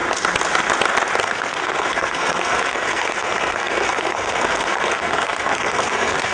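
Audience applauding: many hands clapping together, starting suddenly and holding steady.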